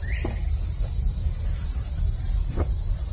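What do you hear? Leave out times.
Steady high-pitched chorus of insects, with a few soft rustles and light taps as a towel is smoothed out on the van floor.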